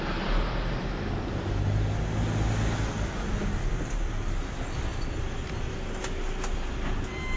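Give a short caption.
Heavy truck's diesel engine running at low speed, heard from inside the cab as the truck creeps and turns.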